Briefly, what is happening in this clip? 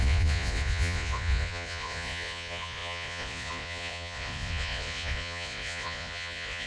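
Water trickling steadily into a trout pond from its inlet pipes.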